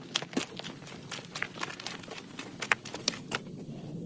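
Footsteps on loose rocky gravel at a walking pace, irregular steps about two a second.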